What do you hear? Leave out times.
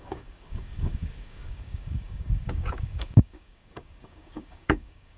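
Hands tucking wiring into the Jeep's interior plastic trim and headliner edge.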